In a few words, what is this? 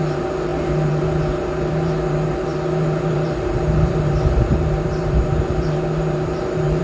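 mechanical hum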